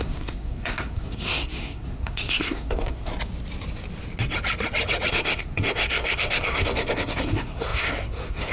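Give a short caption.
Hands handling and rubbing thin card stock: paper rustles and light taps.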